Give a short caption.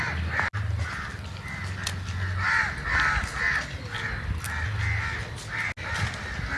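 Birds cawing continuously in a harsh, crow-like chorus, the calls overlapping and repeating without a break.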